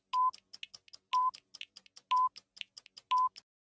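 Countdown leader beeps: four short, steady 1 kHz tones, one each second. Short faint clicks and blips fall between the beeps.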